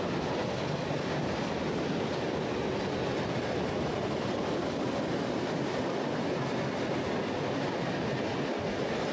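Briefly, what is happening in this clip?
Mixed freight train of covered hoppers, boxcars and tank cars rolling past close by: a steady, loud clatter of steel wheels on the rails with a continuous clickety-clack.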